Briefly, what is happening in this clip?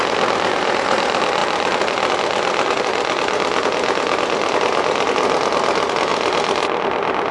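Harley-Davidson V-twin drag bike engine idling steadily with a fast, even, loud rattle of firing pulses.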